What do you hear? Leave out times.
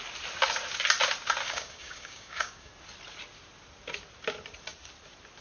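Plastic bowls and a plastic basket being handled and set down on a table: an irregular run of knocks, clatters and rustles.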